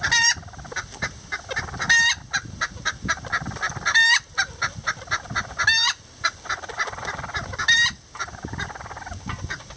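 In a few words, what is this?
chicken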